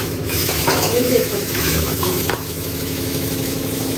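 A dosa sizzling steadily on a hot tawa griddle over a gas burner, with one short clink about two and a half seconds in.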